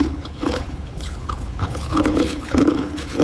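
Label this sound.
ice chewing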